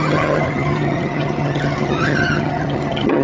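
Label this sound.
oil press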